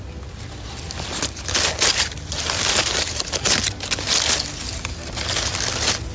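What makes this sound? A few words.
dry leaves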